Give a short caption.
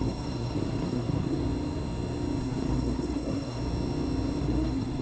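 Steady electrical hum and hiss of room tone.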